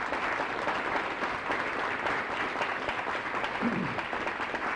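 Audience applauding steadily, a dense sustained round of clapping.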